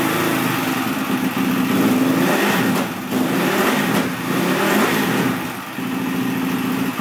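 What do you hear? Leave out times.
KTM 450 SX four-stroke single-cylinder motocross engine running just after its first start following a full service.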